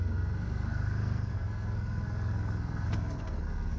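CF Moto ZForce 1000 side-by-side's V-twin engine running steadily at low revs, a deep pulsing rumble.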